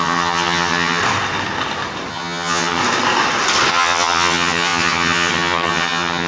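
Model train running on the layout's track, its wheels rattling over the rails in a steady clatter that grows louder about two and a half to three and a half seconds in.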